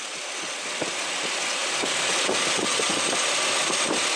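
Ford Explorer's 4.0-litre V6 idling, heard with the hood open after a thermostat replacement, growing steadily louder, with a few short sharp clicks over it in the second half.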